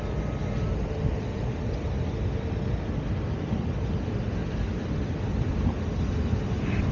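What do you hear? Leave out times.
Steady low rumble of a moving vehicle, an even noise that holds at the same level throughout.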